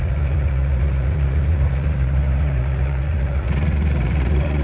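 Engine running steadily at a low idle. Near the end the sound turns rougher and brighter.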